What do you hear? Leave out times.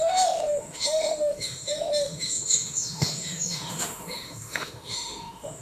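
Birds calling faintly: a run of about five short rising-and-falling cooing notes in a row, with high chirps and twitters around them and a few light clicks.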